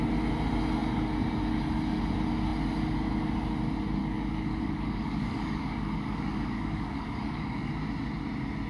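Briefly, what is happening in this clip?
Claas Jaguar 960 forage harvester and the tractor hauling alongside it, running while chopping whole-crop barley and oats: heavy diesel engine noise mixed with the rush of the cutting and chopping gear. It grows slowly fainter as the machines move away.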